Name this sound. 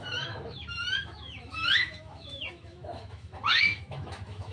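bird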